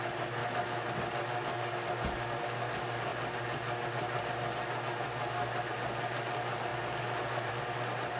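Thermomix food processor running at speed 9, its blades pureeing cooked vegetables into stock paste: a loud, steady whirring hum that winds down and stops near the end.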